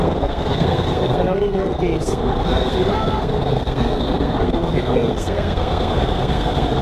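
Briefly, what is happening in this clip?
Belgrano Norte commuter train running at speed, heard from a coach window: a steady rumble of wheels on the rails and the rush of passing air.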